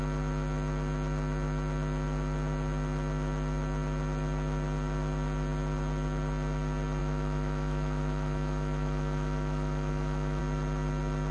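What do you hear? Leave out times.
Steady electrical mains hum: a loud, unchanging buzz with many evenly spaced overtones.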